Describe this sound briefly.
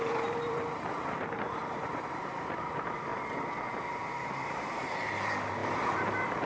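Ride noise from a moving motorcycle in street traffic: steady engine, tyre and wind noise.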